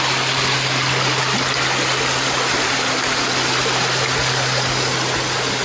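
A shallow, rocky creek running over stones: a steady rush of water.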